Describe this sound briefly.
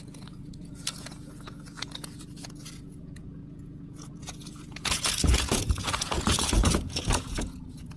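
A caught barramundi being landed and handled: irregular bursts of rattling, clattering and splashing from the fish and the lure's hooks, over a steady low hum.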